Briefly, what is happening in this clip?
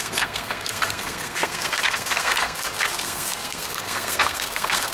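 Scattered, irregular taps, clicks and rustles of hands handling paper and drawing materials, over a low hiss.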